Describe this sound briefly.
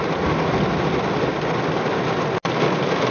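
Muddy floodwater cascading over a stepped weir, a steady continuous rush of falling and churning water.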